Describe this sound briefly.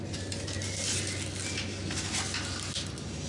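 Hands binding a chip-bud graft on a young apple tree's stem close to the microphone: soft rustling and handling with a few short sharp clicks, over a steady low hum.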